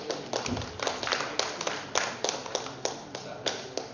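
Scattered applause from a small audience: a few people clapping, with the separate claps standing out at an uneven pace rather than merging into a wash.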